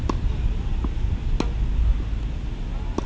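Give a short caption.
Tennis ball being struck by a racket and bouncing on the court: sharp pops.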